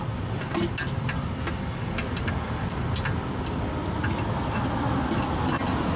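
Scattered light metallic clicks and taps of bolts and hand tools as turbo manifold bolts are put in, at irregular intervals over a steady low rumble.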